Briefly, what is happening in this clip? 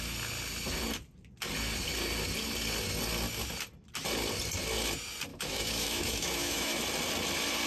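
A cordless drill spinning a step bit into sheet-steel roof panel, cutting out a hole.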